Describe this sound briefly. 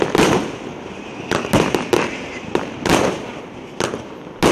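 Multi-shot consumer firework cake of 142 shots of 1.2-inch calibre firing rapid volleys of sharp launch bangs and aerial breaks.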